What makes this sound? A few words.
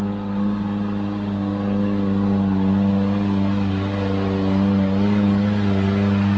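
car engine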